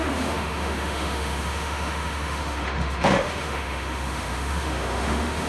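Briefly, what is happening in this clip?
Diesel engine running steadily under the hydraulics of a Prentice knuckleboom log loader, with a whine that rises and falls as the boom swings and grapples oak logs.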